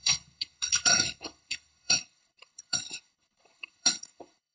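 Metal spoon and fork clinking against a bowl of rice while eating: a string of short, irregular clinks, the loudest about a second in.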